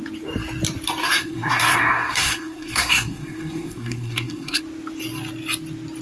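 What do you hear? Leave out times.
A metal fork beating raw egg and chopped vegetables in a ceramic bowl, clinking against the bowl in irregular strokes.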